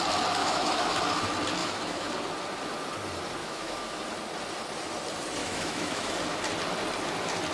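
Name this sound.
toy train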